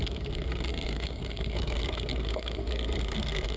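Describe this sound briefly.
Felt Edict Elite mountain bike rolling along a rough gravel track: a steady rushing rumble of tyres and moving air on the camera, with many small rattles and knocks from the bike over the stones.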